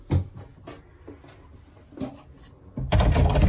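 A couple of light knocks, then about a second of loud, rapid clattering and rattling near the end, as a cabin door is passed.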